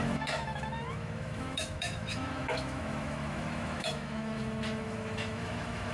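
Metal tongs clinking against a plate and a wooden cutting board as pieces of meat are picked up: about five sharp clinks, two of them close together in the middle.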